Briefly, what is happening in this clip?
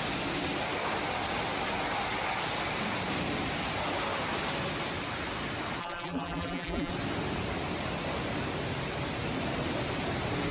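High-pressure car-wash wand spraying water against a minivan's body and wheels: a steady hiss of spray.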